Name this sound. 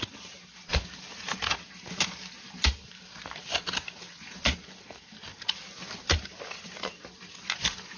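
chopping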